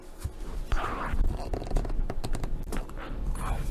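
Hands working a rubber model-lorry tyre and its plastic wheel rim on a towel: rubbing and scraping, a sharp knock about a second in, then a run of small clicks and low thumps. The tyre is still too stiff to take the rim.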